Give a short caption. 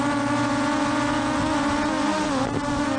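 ZLL SG906 Max 2 quadcopter's motors and propellers humming steadily while hovering, the pitch wavering as the motors correct for gusty wind, with two short gusts of wind noise.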